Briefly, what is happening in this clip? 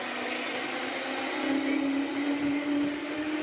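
Meitetsu electric commuter train running by.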